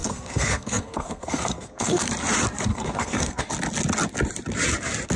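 Packaging being handled: plastic wrap and cardboard rustling and crinkling, with irregular clicks, knocks and scrapes.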